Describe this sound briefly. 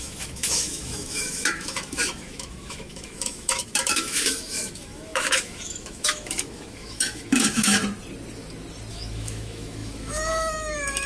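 Steel plates and bowls clinking, and a metal ladle knocking and scraping in an aluminium cooking pot, in a run of sharp irregular clinks.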